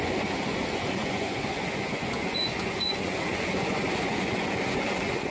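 Haier 12,000 BTU window air conditioner's fan running with a steady whoosh, fading near the end. Two short high beeps sound about two to two and a half seconds in.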